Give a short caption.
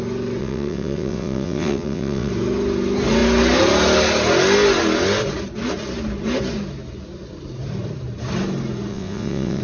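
Lifted Ford pickup mud truck's engine revving hard, rising and falling in pitch, first heard inside the cab.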